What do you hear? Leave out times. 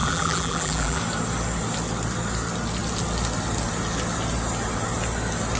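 Garden hose spraying water over a dog's wet coat and splashing onto a concrete floor, a steady rush of water.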